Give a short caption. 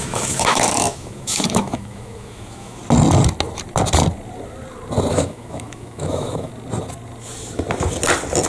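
Scissors cutting through stiff roller blind fabric: irregular snips and the scrape of the blades sliding along the sheet.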